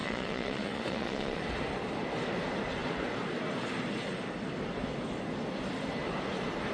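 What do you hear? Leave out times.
Steady rush of a parked aircraft's engines running, with a faint high whine held throughout.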